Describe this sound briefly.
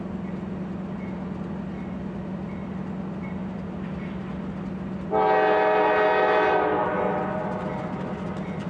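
Diesel locomotives running with a steady low drone.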